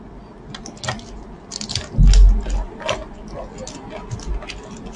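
Precision screwdriver turning a small screw out of an HP laptop's plastic bottom case: scattered light clicks and ticks. A dull low thump about two seconds in is the loudest sound.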